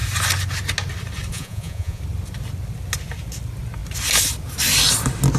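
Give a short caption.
A square sheet of origami paper being folded in half and creased by hand: soft rustling and sliding of the paper, with fingertips rubbing along the fold, and a few light ticks.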